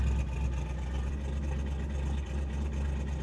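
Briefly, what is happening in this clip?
Freshly started 355 cubic-inch small-block Chevy V8 (a 350 bored 30 over) with a 270H Magnum cam and Edelbrock carburetor, idling steadily and a little high because it has only just started.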